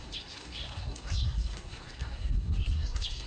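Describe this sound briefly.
Small birds chirping in short, scattered calls over a low rumble.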